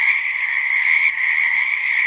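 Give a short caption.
A dense chorus of frogs calling, a steady unbroken high-pitched trilling with no pauses.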